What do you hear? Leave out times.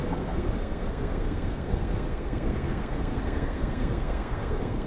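Steady road and tyre noise of a car driving, heard from inside the car, with a faint high whine that wavers and comes and goes.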